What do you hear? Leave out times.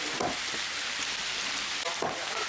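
Steel cleaver chopping through pork intestine and striking a thick wooden chopping block: about four sharp knocks.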